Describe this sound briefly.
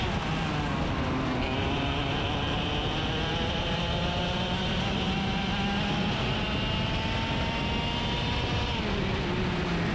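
IAME X30 125cc two-stroke kart engine at racing speed.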